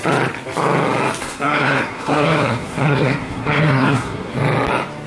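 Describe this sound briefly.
Yorkshire terrier giving play growls while tugging on a rope toy.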